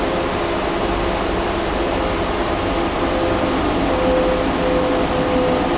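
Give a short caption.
Steady hum of a running fan.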